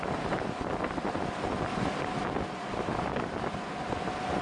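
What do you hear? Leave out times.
A WWII DUKW amphibious truck driving on a road, heard from on board: its original gasoline engine running under way, with road rumble, rattles and jolts, and a steady whine held throughout.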